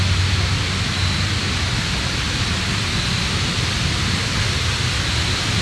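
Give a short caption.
Steady outdoor ambience in woodland.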